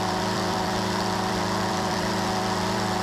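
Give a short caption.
Powered parachute's engine and propeller running steadily in flight.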